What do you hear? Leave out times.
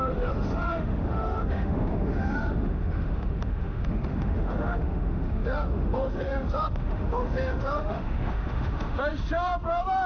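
Wind rushing over the helmet or hand camera's microphone during a tandem parachute descent under canopy: a loud, steady rush with no breaks.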